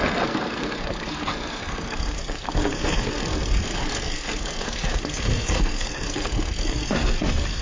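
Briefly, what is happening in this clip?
Enduro mountain bike ridden downhill over rough dirt and rock: tyres on loose ground with a constant rattle and many sharp knocks from the bike over bumps, and a low rumble on the microphone.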